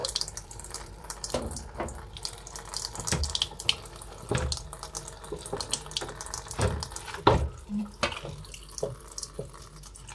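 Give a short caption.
Tap water running into a plastic basin while Malabar spinach leaves are washed by hand, with splashing as the leaves are lifted and turned.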